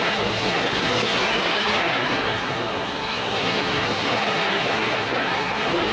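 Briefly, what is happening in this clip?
Ocean surf.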